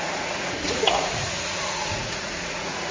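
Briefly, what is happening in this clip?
Steady hiss and faint hum from a screen printing machine's pneumatic lift cylinder and air line as the print head moves.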